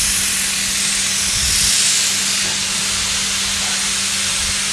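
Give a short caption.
Steam hissing from a small 0-6-0 steam switcher locomotive, escaping low down by the cylinders.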